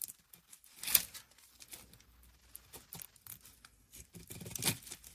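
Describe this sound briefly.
Flat razor blade scraping and picking at a thin-layered sedimentary rock slab, prising off flakes around a fossil fish: scattered faint scratches and small clicks, with a few louder scrapes.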